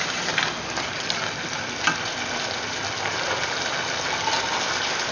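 Thick tomato and coconut-milk sauce sizzling and simmering steadily in a saucepan on a gas stove, with a few faint clicks of the spatula against the pot.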